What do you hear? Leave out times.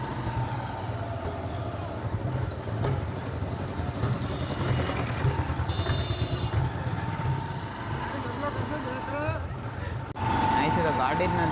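A motor scooter running at low speed through a busy street market, with people's voices all around.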